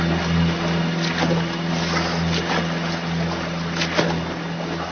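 Steady low hum of a boat's engine running at idle over the wash of the sea, with a few faint clicks and knocks, the sharpest about four seconds in.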